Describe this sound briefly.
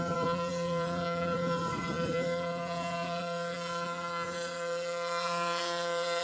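ACA Allertor 125 rotating outdoor warning siren sounding its steady alert signal: a loud, unwavering chord of several tones. The level swells and fades gently as the horn turns.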